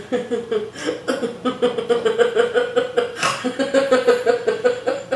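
A woman laughing in quick, rhythmic pulses at a steady pitch.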